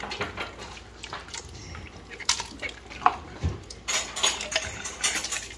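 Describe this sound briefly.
Irregular clicks, taps and scrapes of a nylon slotted spoon against a glass jar as canned trout is scraped out of it into a pot of soup.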